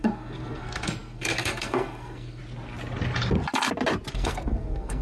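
Scattered handling clicks and knocks, with a cluster of sharper clunks about four seconds in as a 20-ounce Stanley stainless steel tumbler is set down into a car's cupholder. A low steady hum runs underneath.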